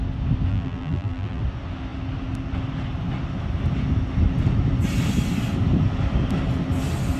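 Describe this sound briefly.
Freight train hauled by an ÖBB Taurus electric locomotive rolling past: a dense rumble and clack of wagon wheels on the rails, with a steady hum for the first part as the locomotive goes by. There are brief high-pitched wheel squeals.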